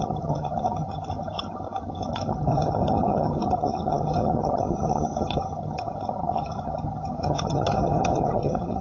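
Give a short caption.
Underwater sound of a diver breathing through a regulator.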